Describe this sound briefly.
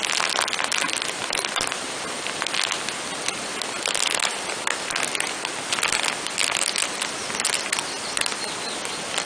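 Irregular crinkling and rustling of a fabric playmat as a kitten and an adult cat shift and wrestle on it, in uneven bursts of crackly clicks.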